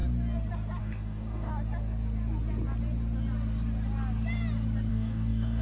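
Ferrari 296's twin-turbo V6 running at a low, steady idle as the car creeps by at walking pace, its pitch dipping slightly just after the start. Chatter from people nearby over it.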